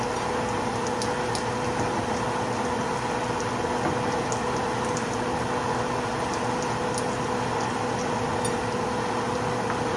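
Oil and flour drippings sizzling steadily in a skillet, with small crackling pops, over a steady hum. A clink near the end.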